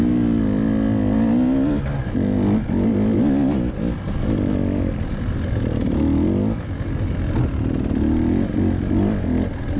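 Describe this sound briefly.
Enduro motorcycle engine heard close up from the rider's point of view, its pitch rising and falling again and again as the throttle is opened and closed.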